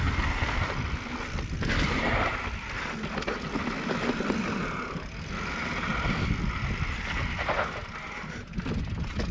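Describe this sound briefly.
Mountain bike descending a dusty, rocky downhill trail: a continuous rumble and rattle of tyres and bike over dirt and rock, with scattered sharp knocks from impacts.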